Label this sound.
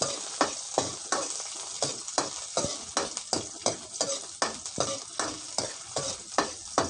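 wok stirring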